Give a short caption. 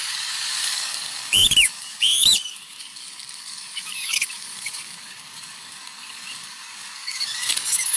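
Bicycle riding: scattered clicks and rattles.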